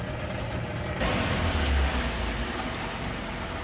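Small boat's outboard motor running steadily over the rush of water along the hull. About a second in, a louder rush of wind and water sets in with a low rumble, then eases off.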